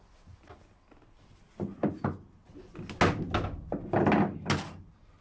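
Wooden knocks and thuds as a mitred floor-locker frame piece is forced down into the floorboards under a person's weight. A few light knocks come first, then louder thuds between about three and five seconds in.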